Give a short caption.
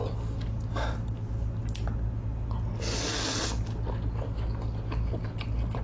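A person slurping spicy mixed noodles (bibim-myeon) in several loud slurps.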